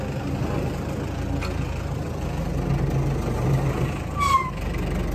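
Tractor diesel engine idling steadily, with a short high squeak about four and a half seconds in.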